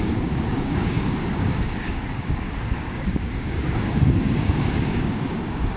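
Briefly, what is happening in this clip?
Rough Mediterranean surf after a storm, waves breaking and washing up a sandy beach in a continuous rushing wash that swells and eases as the sets come in. Wind buffets the microphone with a low rumble.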